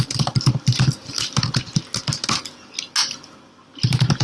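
Typing on a computer keyboard: a quick run of key clicks, a pause of about a second shortly after the three-second mark, then typing starts again.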